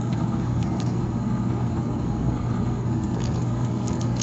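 A steady low hum throughout, with scattered faint light clicks of a beaded necklace's glass beads and metal chain links being handled in the fingers.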